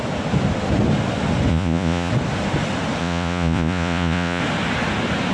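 Rough sea surf breaking and washing up a shingle beach, a steady loud rush, with wind gusting over the microphone that is more uneven in the first half.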